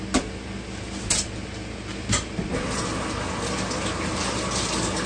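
Three sharp knocks of things handled at a kitchen sink, about a second apart, then a tap runs water into the sink for about three seconds, under a steady low hum.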